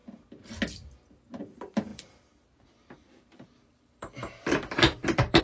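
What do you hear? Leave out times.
Clicks and clatter of a boat head's sink faucet and pull-out sprayer hose being handled, with short spurts of water into the sink.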